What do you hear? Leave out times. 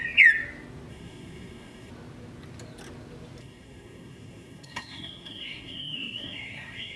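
Male cucak ijo (green leafbird) singing.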